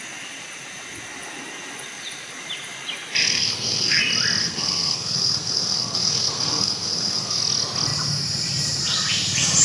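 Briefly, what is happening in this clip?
Forest ambience of birds calling and insects.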